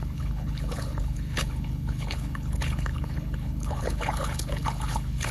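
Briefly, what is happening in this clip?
Muddy water sloshing and trickling as a gold pan is swirled and dipped to wash out sediment.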